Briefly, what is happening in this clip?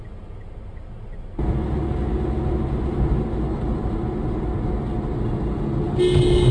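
Dashcam sound from inside a car.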